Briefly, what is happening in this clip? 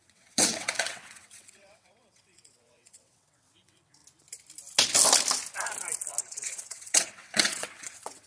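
Rattan swords striking shields and armor in SCA armored combat: short bursts of sharp cracks and clanks.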